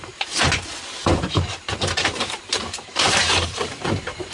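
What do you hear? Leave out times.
Hand-work noises.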